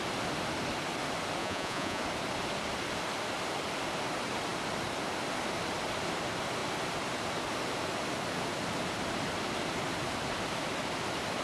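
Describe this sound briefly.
Waterfall running steadily: a constant, even rush of falling water with no change in level.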